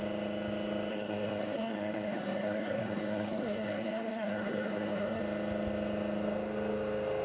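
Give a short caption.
CNC-converted Sieg X2 mini mill cutting a metal block with an end mill: the spindle motor and the cut give a steady whine over a hiss of coolant spray.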